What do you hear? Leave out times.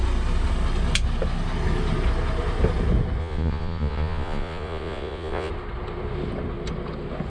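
Boat engine running under way, a steady low rumble, with wind on the microphone.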